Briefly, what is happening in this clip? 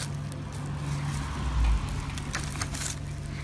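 Knife cutting through a crisp grilled toast on a wooden board: scattered, irregular crunches and crackles of the toasted crust, over a steady low hum.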